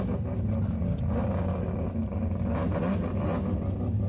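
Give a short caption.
Car engine running with a deep exhaust rumble, its pitch wavering slightly, with a few short sharp clicks scattered through it.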